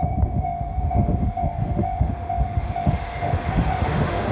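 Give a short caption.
A 719-series electric train passing.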